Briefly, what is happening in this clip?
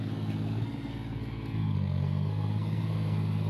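John Deere tractor's diesel engine running under heavy load as its cage wheels churn through deep paddy-field mud.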